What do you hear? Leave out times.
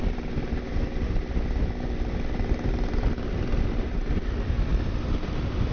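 Motorcycle riding along at road speed: heavy wind rush on the microphone over the steady running of the Triumph Tiger 955i's three-cylinder engine.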